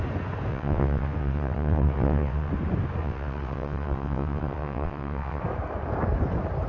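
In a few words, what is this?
wind noise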